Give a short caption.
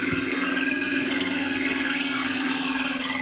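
Engine of a small fishing boat running steadily.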